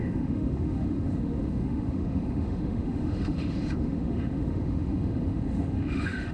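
Steady low cabin roar of an Airbus A321neo descending on approach, engine and airflow noise heard from inside the passenger cabin, with a faint steady hum. A brief high, wavering voice-like cry cuts through a little past halfway, and a short hiss comes near the end.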